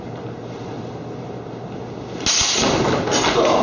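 About two and a half seconds in, a sudden heavy impact followed by quick knocks and about a second of clattering and scuffling: a fencer in padded protective gear crashing to the floor during a longsword exchange.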